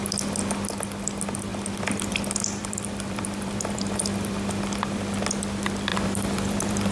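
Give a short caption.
Two thin water jets of a small tabletop fountain falling in drops onto pebbles in the basin: a constant irregular patter of small drips and splashes. Underneath runs the steady low hum of the fountain's electric pump.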